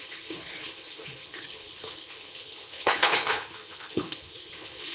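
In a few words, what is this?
tongs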